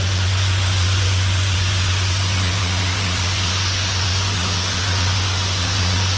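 Power sander running steadily, sanding body filler on a car panel: a constant low motor hum under an even hiss.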